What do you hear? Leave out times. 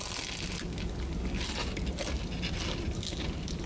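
People biting into and chewing flaky pastries, a chocolate croissant and a strawberry Nutella pastry: scattered crisp crunches of the flaky crust.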